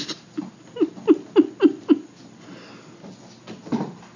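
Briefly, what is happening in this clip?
Kittens' paws scampering on a hardwood floor.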